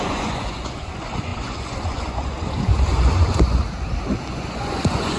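Small waves breaking and washing up on a sandy shore, with wind rumbling on the phone's microphone, strongest about two and a half to three and a half seconds in. Two short sharp clicks, about three and a half and five seconds in.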